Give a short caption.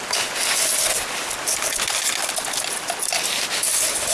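Snow crunching under boots and in the hands. A few scattered small clicks and taps come first.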